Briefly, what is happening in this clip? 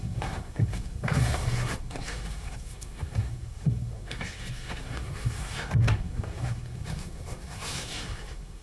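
Irregular handling noise: scattered light knocks and clicks with a brief rustle, as cardboard photo mounts and a handheld camera are moved about over a table, over a low rumble.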